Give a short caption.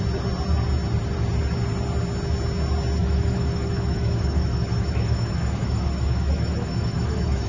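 Steady low electrical hum with a faint hiss over it, unchanging throughout.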